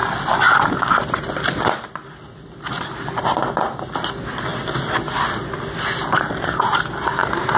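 Pages of a picture book being turned and handled: paper rustling with scattered clicks and taps, and a short quiet spell about two seconds in.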